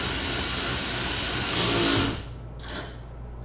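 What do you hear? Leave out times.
AC Delco 12-volt 3/8-inch cordless ratchet with a brushed motor running steadily at full speed, spinning nuts down bolts.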